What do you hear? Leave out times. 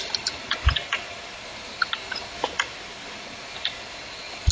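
Computer keyboard being typed on: keys clicking in short irregular runs and single taps.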